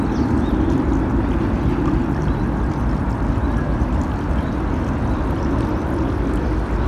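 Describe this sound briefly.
A small, shallow rocky mountain stream trickling and gurgling steadily, over a steady low rumble.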